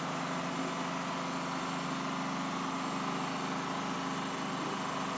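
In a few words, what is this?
mechanical hum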